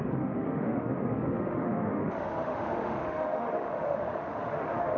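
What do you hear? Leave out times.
Jet engines of a formation of Sukhoi Su-30SM fighters flying overhead.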